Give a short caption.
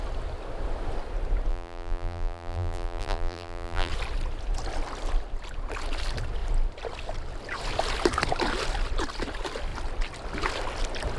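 Sea kayak paddling: the paddle blades splash into the water stroke after stroke and small choppy waves splash around the kayak.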